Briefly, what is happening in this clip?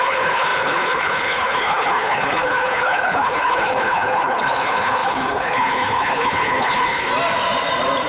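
A basketball bouncing on a hardwood court, with players' and coaches' shouts echoing in a large, sparsely filled sports hall.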